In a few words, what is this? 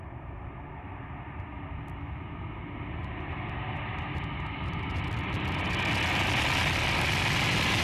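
jet aircraft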